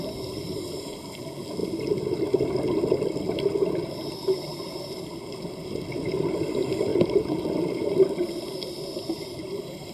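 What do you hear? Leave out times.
A scuba diver's breathing heard underwater.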